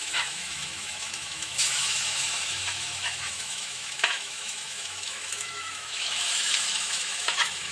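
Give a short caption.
Batter-coated boneless chicken pieces deep-frying in smoking-hot oil in a kadhai: a steady sizzle with scattered pops and crackles.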